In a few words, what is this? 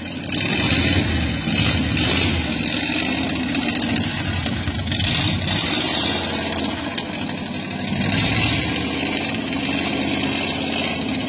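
truck engine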